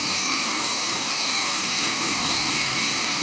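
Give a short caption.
Large vertical band saw running steadily while wooden planks are fed through its blade, a continuous loud hiss of the blade cutting wood.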